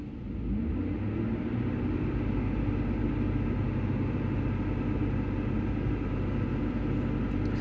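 Ford F-150 engine running at a raised idle, coming up slightly about half a second in and then holding steady.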